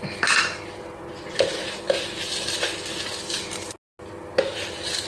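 A clear plastic jar handled and turned in the hands: a sharp click about half a second in, then a few lighter clicks and knocks with soft rustling.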